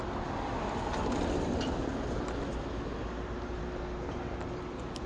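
Steady rumble of a vehicle in motion with a constant hum, swelling briefly about a second or two in.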